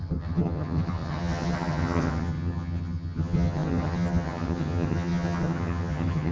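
Waves breaking and washing up a pebble beach, the hiss of surf swelling twice, about one and a half and four and a half seconds in, over a steady low rumble of wind buffeting the microphone.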